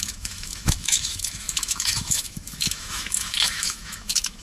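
Shell of a hard-boiled egg being cracked and peeled by hand: irregular small crackles and crunches of breaking shell, with one louder knock about a second in.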